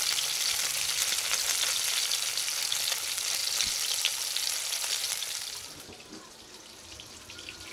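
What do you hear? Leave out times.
Floured tilapia frying in hot oil in a wok, a steady sizzle with crackles of spitting oil.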